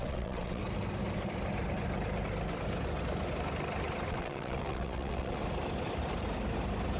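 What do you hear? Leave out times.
Scania R truck's diesel engine idling steadily.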